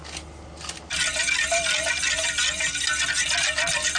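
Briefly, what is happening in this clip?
Food-preparation handling sounds: scattered metallic clinks and scrapes of a steel bowl and utensils.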